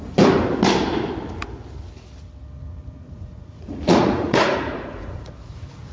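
Two softball change-ups smacking into a leather catcher's mitt, each pitch heard as two sharp hits about half a second apart, ringing briefly off the walls of a large indoor training room.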